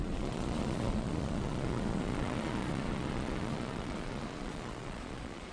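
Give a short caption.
Ocean surf.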